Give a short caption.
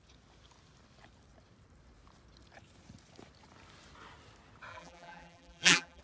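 Two American Staffordshire terriers playing, with faint dog sounds and small rustles.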